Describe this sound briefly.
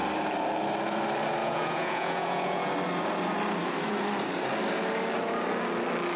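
Engines of several big-rig race trucks running and revving together, their pitch rising and falling as they lap.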